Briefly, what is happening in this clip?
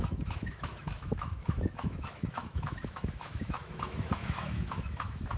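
Horse's hooves clip-clopping at a steady, even pace on a paved street as it pulls a kalesa (horse-drawn carriage), over a low rumble.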